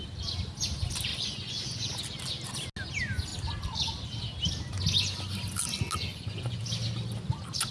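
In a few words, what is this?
birds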